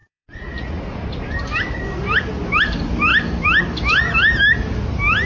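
A bird chirping repeatedly: short rising chirps, two or three a second, over faint outdoor background, starting after a moment of silence.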